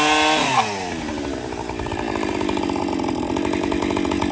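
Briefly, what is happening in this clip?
Chainsaw running and cutting into wood, its engine pitch sagging under load and rising again as it is revved.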